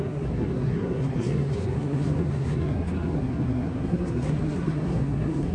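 Crochet hook working yarn: faint, irregular scratchy rustles as stitches are pulled through, over a steady low hum.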